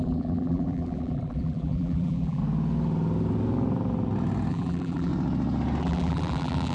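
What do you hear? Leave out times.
Pickup trucks and a car driving past one after another, their engines accelerating through a curve, the engine pitch rising and falling as each passes.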